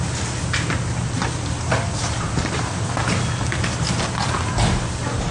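Footsteps: sharp, irregular steps about twice a second, over a steady low hum.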